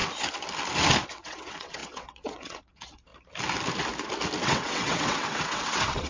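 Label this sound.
plastic bag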